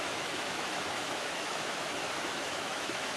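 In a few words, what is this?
stream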